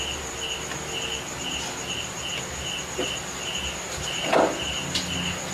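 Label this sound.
cricket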